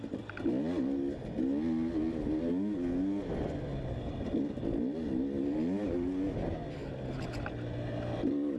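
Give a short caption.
Dirt bike engine revving hard and backing off again and again under a rider's throttle.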